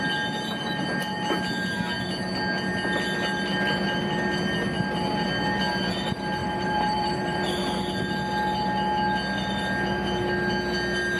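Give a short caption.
Passenger cars of a heritage train rolling slowly past a station platform, the running gear giving off a steady high-pitched squeal of several tones over a low rumble.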